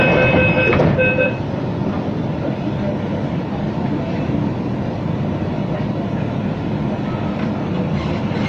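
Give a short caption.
Delhi Metro Magenta Line train.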